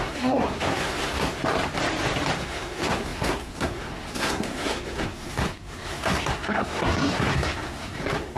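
Black plastic stretch wrap being pulled and peeled off a smoker's steel body, crinkling and crackling irregularly.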